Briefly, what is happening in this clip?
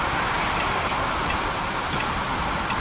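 In-cabin dashcam audio of a car waiting in stopped traffic.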